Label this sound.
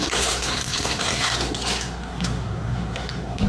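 card pack wrapper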